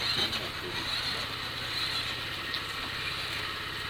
南寮村, Lüdao Township - Morning streets
Morning streets, In front of the convenience store
Taitung County, Lyudao Township, 31 October 2014